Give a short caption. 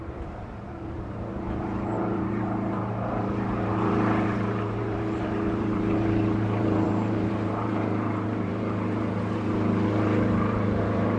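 Propeller airplane flying over.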